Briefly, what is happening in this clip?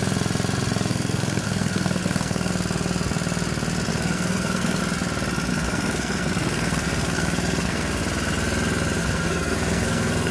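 Modified Honda GX200 single-cylinder engine on a Tillotson TCT carburetor running steadily just after starting, warming up during its first-run tuning.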